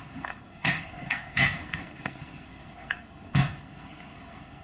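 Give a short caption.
Wooden rolling pin working dumpling dough on a floured granite countertop.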